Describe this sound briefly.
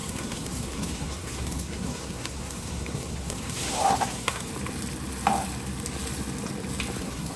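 Shrimp fried rice frying and sizzling steadily in a nonstick wok.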